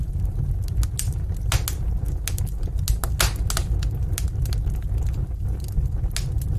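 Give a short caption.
Fire burning in a fireplace.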